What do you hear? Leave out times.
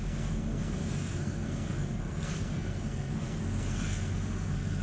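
A lobster boat's engine running steadily under way.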